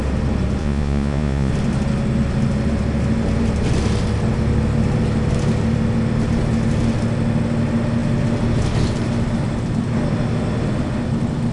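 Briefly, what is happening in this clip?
1999 Neoplan N 4411 Centroliner midibus with its Voith automatic gearbox, driving.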